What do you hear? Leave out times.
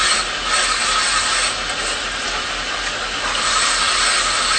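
Quartz crystal sphere being ground by hand against a rotating lapping plate in wet abrasive slurry: a steady grinding rasp over the low hum of the machine's motor.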